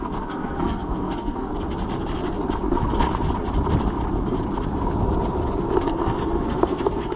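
Mountain bike riding over rough, rattly trail: tyre noise on the ground and a continuous clatter of chain and frame rattles, with wind buffeting the microphone.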